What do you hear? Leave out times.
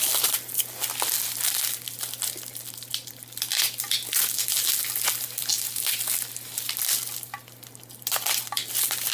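Packing material being crinkled and torn open by hand to free a drink can: irregular crackles and short rustles with brief pauses, over a steady low hum.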